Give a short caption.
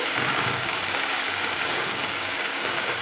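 Chopped tomatoes and onions sizzling in hot oil in a kadai, with a perforated metal skimmer clinking and scraping against the pan as they are stirred.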